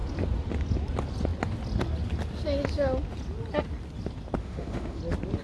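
Footsteps on a paved walkway, a string of sharp irregular clicks over a low steady rumble. A voice speaks briefly about halfway through.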